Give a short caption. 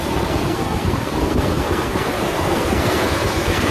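Ocean surf washing on the beach, with wind buffeting the microphone in a steady low rumble.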